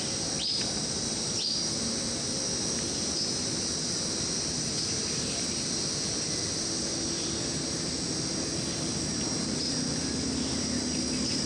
Vila Santos, São Paulo - State of São Paulo, Brazil - Trilha das Figueiras - ii
In the initial hiking path one can hear the antrophony felt at the place as well the variety of birds inhabiting the place.
- Tremembé, São Paulo - SP, Brazil, December 2016